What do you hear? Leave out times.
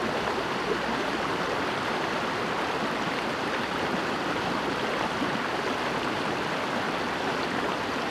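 A small rocky stream flowing over stones and shallow riffles: a steady rush of water with no breaks.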